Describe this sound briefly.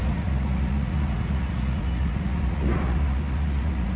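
Steady low rumble and hum of background noise, with no speech.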